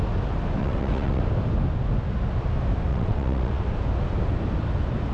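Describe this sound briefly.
Ocean surf washing and breaking over rocks along the shore, a steady rushing wash, with wind rumbling on the microphone.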